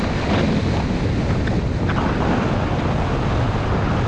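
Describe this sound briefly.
Wind buffeting the microphone of a camera on a moving road bike: a loud, steady, deep rush of noise.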